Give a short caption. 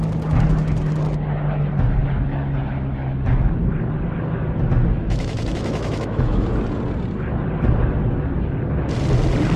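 Engines of WWII propeller-driven fighter and bomber aircraft droning through a dogfight, their pitch shifting as they pass.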